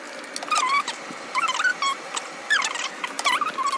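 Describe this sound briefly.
A young woman's talking, fast-forwarded several times over so that it comes out as high, squeaky, rapid chatter with no words to be made out.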